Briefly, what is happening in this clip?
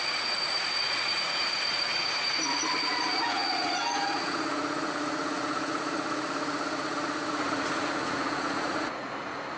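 EU07-family electric locomotives with passenger trains.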